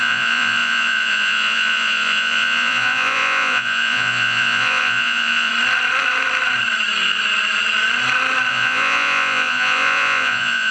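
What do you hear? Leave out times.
FPV racing quadcopter's brushless motors and propellers, heard from on board, whining loudly and steadily with the pitch repeatedly rising and falling as the throttle changes.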